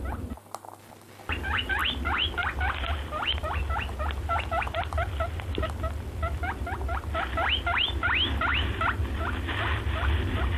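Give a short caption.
Rapid high squeaks and chitters in quick runs, presented as the call of a brown hare, over a low steady hum.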